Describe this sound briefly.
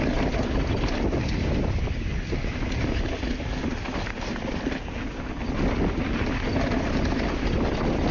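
Kavenz VHP16 mountain bike ridden along a dirt singletrack: tyres rolling over dirt, rocks and leaves, with the bike rattling and clicking over bumps and wind on the microphone.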